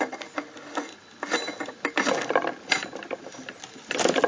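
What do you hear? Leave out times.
Motobécane AV89 moped variator being screwed back together by hand: the steel fixed half-pulley is turned clockwise on its thread, giving scattered metal clicks and knocks.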